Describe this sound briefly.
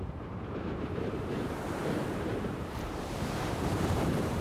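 Heavy storm surf breaking and rushing against a sea wall, with strong wind buffeting the microphone.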